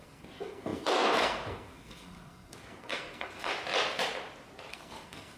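Puppies playing on a blanket over a wooden floor: one loud thump about half a second in, then several short bursts of scuffling and pattering paws.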